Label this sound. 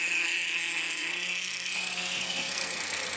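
power steering pump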